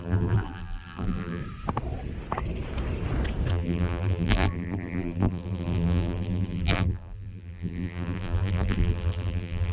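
Wind buffeting the microphone over a low rumble while riding an off-road trail, with a few sharp knocks: at the start, about halfway, and again a couple of seconds later.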